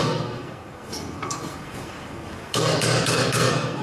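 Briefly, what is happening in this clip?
Hammer tapping a brass drift to drive a new center bearing onto a cardan shaft, metal striking metal in three runs of several quick taps.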